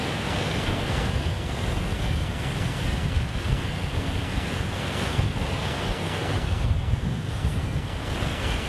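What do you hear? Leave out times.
Steady rush and wash of floodwater across a street as vehicles wade through it and push waves, with wind on the microphone.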